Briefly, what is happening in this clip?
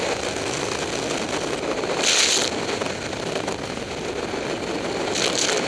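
Three Mercury Verado outboard motors running hard as a rigid inflatable boat pounds through storm chop: a steady engine drone mixed with rushing water.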